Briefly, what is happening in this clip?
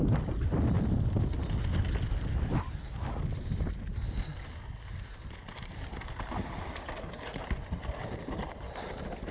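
Downhill mountain bike ridden fast down a rough trail: wind rushing over the microphone, with a dense run of knocks and rattles from the bike over the ground.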